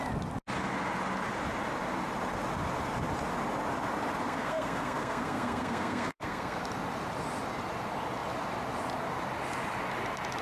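Steady rumble of motor and traffic noise, broken twice by a sudden brief dropout.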